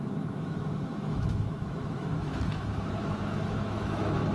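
De Havilland Canada Dash 8-400's Pratt & Whitney PW150A turboprop engines and propellers running loud and steady, heard inside the cabin during landing. About one and a half seconds in, a deeper rumble sets in from the main wheels on the runway.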